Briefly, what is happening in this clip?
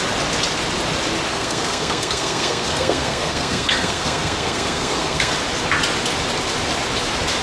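Hot oil crackling and popping in a deep fryer as sweet potato balls fry, an even rain-like hiss with scattered sharp pops.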